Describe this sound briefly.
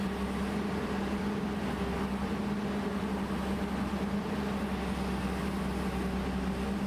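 Hyundai 210 crawler excavator's diesel engine running at a steady speed, an even, constant hum.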